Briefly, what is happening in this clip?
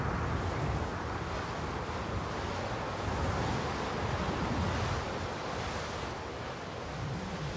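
Heavy wind blowing in strong gusts.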